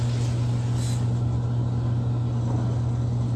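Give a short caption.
Steady low hum of a microwave oven running, with a few sharp knocks now and then.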